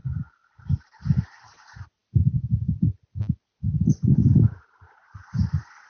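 Stylus writing on a tablet, picked up by the microphone as irregular low thuds with a faint scratchy hiss.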